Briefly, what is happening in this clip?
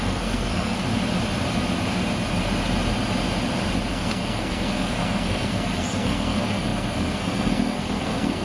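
de Havilland Canada DHC-6 Twin Otter's twin PT6A turboprop engines and propellers running loud and steady, heard from inside the cabin.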